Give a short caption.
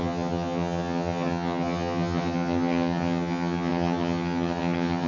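Mountain river rushing over boulders in white-water rapids: a loud, steady rush of water.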